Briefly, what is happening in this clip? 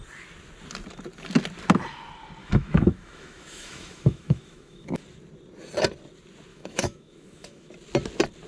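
Hands handling camping gear: a string of sharp clicks and knocks.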